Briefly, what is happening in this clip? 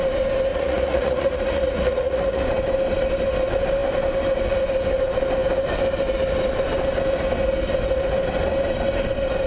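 Freight train's tank cars and covered hoppers rolling past at steady speed, steel wheels running on the rails.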